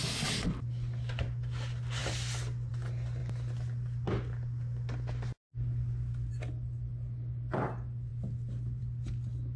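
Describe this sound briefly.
Handling sounds over a steady low hum.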